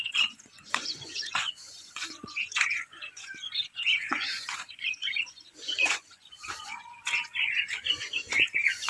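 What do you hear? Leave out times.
Small birds chirping and calling over and over.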